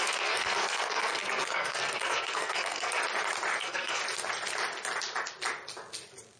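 An audience applauding: many people clapping, loudest at first, then thinning out and dying away over the last couple of seconds.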